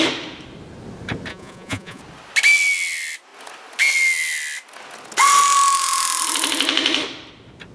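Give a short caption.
Klauke battery-powered hydraulic crimping tool.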